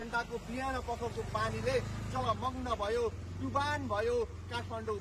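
A man speaking continuously, over a steady low rumble.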